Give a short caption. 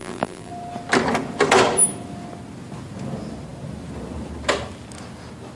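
Front door of an apartment being unlocked and opened.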